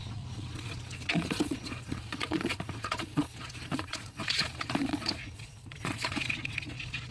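Irregular rattling, tapping and knocking of a woven bamboo fish trap being shaken out into a plastic bucket, its catch dropping and flopping inside.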